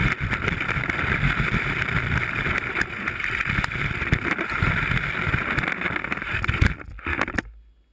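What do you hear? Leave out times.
Skis sliding and scraping over snow, heard through a camera mounted on the ski: a steady rushing noise with a low rumble.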